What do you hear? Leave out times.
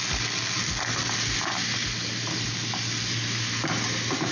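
Shrimp, asparagus and beaten egg frying in oil in a small nonstick pan on a gas burner: a steady sizzle.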